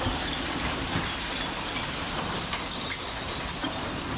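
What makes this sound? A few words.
garbage truck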